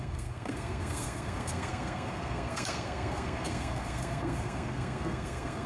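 A door being pushed open, with a sharp click about a second in and another near three seconds, and keys jangling, over a steady low hum.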